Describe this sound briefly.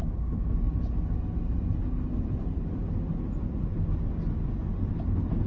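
Steady low rumble of a car driving on a wet street, heard from inside the cabin, with a few faint ticks.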